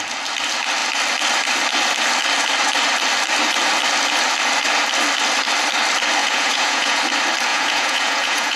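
Audience applauding: a steady patter of many hands clapping that swells in at the start and eases off slightly near the end.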